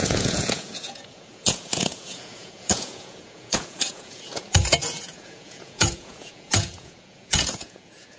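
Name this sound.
chopping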